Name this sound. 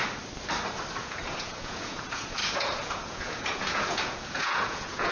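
scuffing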